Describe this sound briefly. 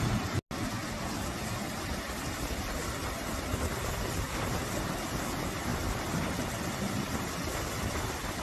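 Small waterfall pouring over a stone ledge into a pool: a steady rush of splashing water with a deep rumble underneath, swelling and easing a little.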